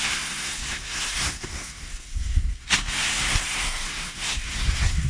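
A garden rake dragged through dry fallen leaves, a crackling scrape in strokes about every second and a half.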